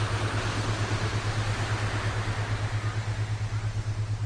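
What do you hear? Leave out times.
Ocean wave sounds: a steady wash of surf that slowly swells and eases, over a constant low hum, with a few faint short chirps high above.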